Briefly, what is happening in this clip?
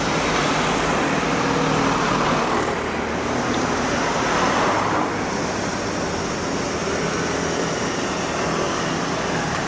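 Road traffic: cars, a van and a motor scooter passing close by, engines running over steady tyre and road noise.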